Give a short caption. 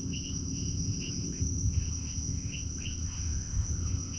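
Tropical forest insects.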